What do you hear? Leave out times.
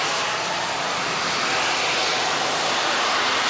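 A jet suit's small jet engines, mounted on the arms and back, running with a loud, steady rushing noise as the pilot hovers in the air.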